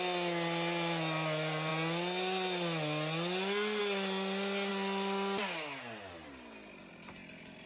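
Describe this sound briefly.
Two-stroke Stihl chainsaw at full throttle cutting into a thick log, its pitch sagging briefly under load.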